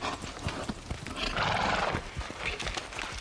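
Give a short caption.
A horse's hooves clopping at a walk.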